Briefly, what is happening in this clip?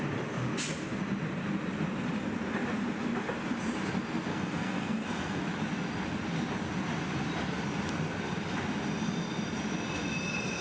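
MBTA Red Line subway train rolling slowly along the platform: a loud, steady rumble of motors and steel wheels on rail.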